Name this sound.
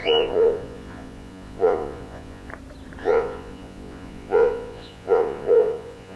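squeaky toy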